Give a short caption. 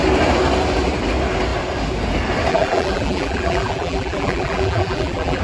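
Union Pacific manifest freight train's cars rolling past at speed, a steady rail-and-wheel rumble.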